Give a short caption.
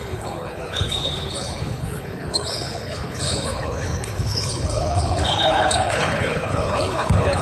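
Volleyball play on a hardwood gym floor.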